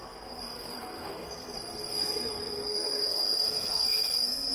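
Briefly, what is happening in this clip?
Indian Railways sleeper coaches rolling past close along a platform, their steel wheels squealing against the rails in a steady high-pitched screech.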